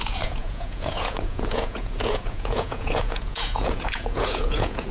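Crisp unripe green mango bitten and chewed close to the microphone: a quick, irregular run of wet crunches.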